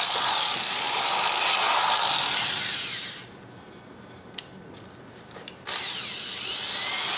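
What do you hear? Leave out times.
Electric right-angle drill spinning a foam-backed sanding disc against maple and mahogany turning on a wood lathe, a steady high whine with a sanding hiss as it comes up to speed.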